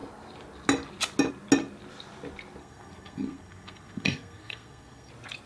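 Metal fork clinking against a plate, four quick taps about a second in and another a little past four seconds, with smaller clicks in between. This fork-on-plate tapping is the eater's pet peeve.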